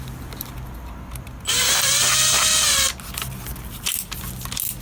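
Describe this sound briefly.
Electric drill with a small twist bit drilling a hole through the scooter's metal deck.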